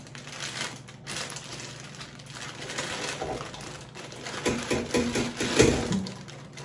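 Plastic bag crinkling as it is handled and opened, then frozen fishballs and kikiam being tipped out of it into an air fryer basket, with the loudest thud about five and a half seconds in as they land.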